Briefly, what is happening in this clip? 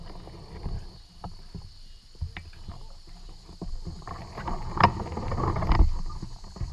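Irregular knocks, bumps and rattles of a fishing kayak being handled from the dock, heard through a camera mounted on the boat.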